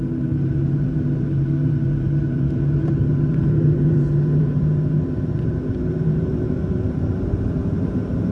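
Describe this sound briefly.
Boeing 737-800's CFM56-7B turbofan engines heard from inside the cabin: a steady whine and hum at taxi power.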